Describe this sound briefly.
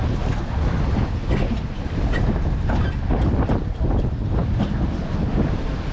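Strong wind buffeting the microphone over a rough sea, with waves breaking and slapping against a small boat's hull.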